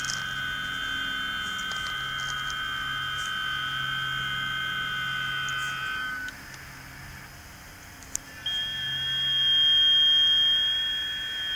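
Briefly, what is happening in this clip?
FT8 digital-mode signals on the 10-metre band (28.074 MHz) from the speaker of an Eton G6 Aviator shortwave receiver: several steady tones at different pitches over receiver hiss.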